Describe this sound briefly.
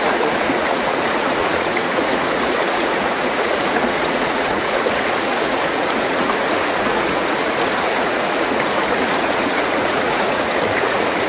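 Shallow stream running over a stony bed: a steady rush and babble of water over rocks.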